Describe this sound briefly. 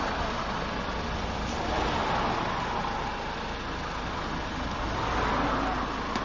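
Outdoor traffic ambience: a steady low rumble.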